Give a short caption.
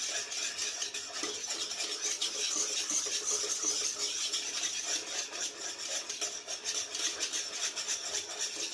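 A utensil stirring and scraping fast and without pause around a pan of thick, drying reduced milk. It works along the pan's bottom and sides so the milk does not catch and burn as it cooks down into kalakand.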